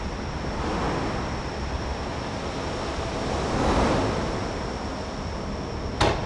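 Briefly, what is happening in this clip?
Fireworks display between shells.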